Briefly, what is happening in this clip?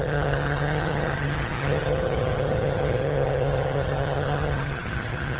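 Hero Karizma XMR 210's 210cc single-cylinder, liquid-cooled engine accelerating through the gears. The engine note climbs in pitch several times, each climb cut off and restarting lower at an upshift.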